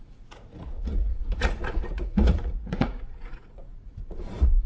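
Clicks, knocks and rattles from a horn gramophone being handled and set up to play, with a sharper knock near the end.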